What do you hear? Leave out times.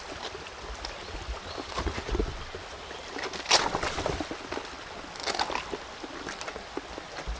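Shallow stream running over rocks as a steady rushing of water.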